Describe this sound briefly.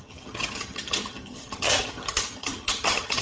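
Small plastic zip bag crinkling as hands dig into it, with irregular sharp clicks of small parts inside.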